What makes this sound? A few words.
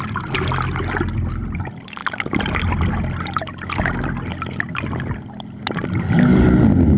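water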